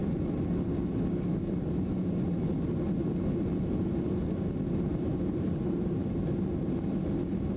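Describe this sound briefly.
Inside the cabin of a Boeing 767-300ER rolling on the ground: a loud, steady rumble of jet engines and wheels, heard from a window seat over the wing.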